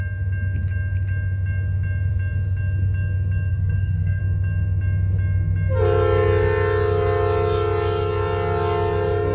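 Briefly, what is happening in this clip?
CN freight locomotive's air horn sounding over the steady rumble of the train.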